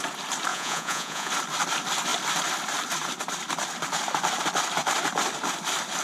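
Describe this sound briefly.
Creek gravel being dug by hand and screened: a shovel scraping and striking stones, with scattered clicks and clatter of pebbles.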